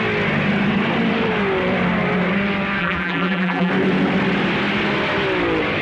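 Engines of 1950s Grand Prix racing cars passing at speed, several engine notes at once, some falling in pitch as cars go by.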